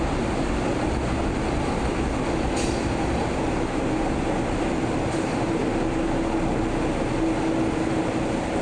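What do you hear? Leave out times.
Onboard sound of a São Paulo Metro Frota E (Mafersa/Alstom Milênio) subway train running along the line: steady rolling noise of wheels on rails under a steady low hum.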